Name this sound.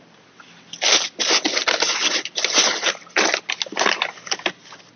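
packing paper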